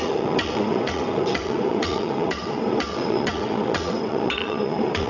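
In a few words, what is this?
hammer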